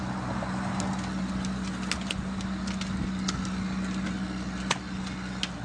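Sherp ATV's diesel engine running steadily as it drags a cut tree across a lawn, with scattered sharp clicks over it; the engine note changes about five seconds in.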